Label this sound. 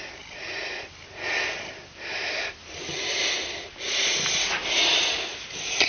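breathing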